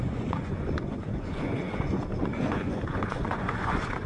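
Wind rumbling on the microphone, with a few short splashes of water.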